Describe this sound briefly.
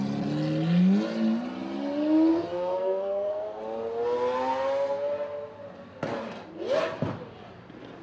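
Lamborghini Aventador V12 idling.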